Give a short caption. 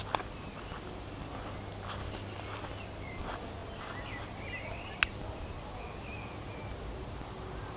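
Small birds chirping in short scattered calls.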